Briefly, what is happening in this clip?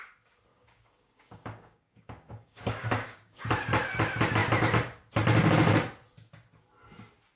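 Cordless drill-driver driving screws up through the underside of two chipboard worktop sections to join them, in several short bursts.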